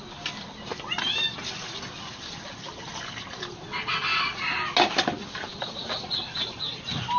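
A few short animal calls, with a brief rising call near the end, and one sharp click about five seconds in.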